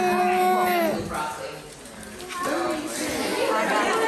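A person's voice holding one loud, steady call for about a second at the start, then group chatter.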